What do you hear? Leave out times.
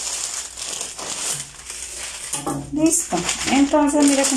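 Large fabric scissors cutting through a sheet of pattern paper in repeated snips, with the paper rustling and crinkling as it is turned and handled.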